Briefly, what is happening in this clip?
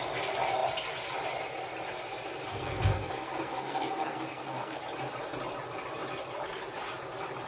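Kitchen mixer tap running steadily into the top reservoir of a plastic Brita filter jug, filling it with tap water.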